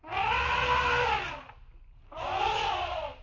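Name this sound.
elephant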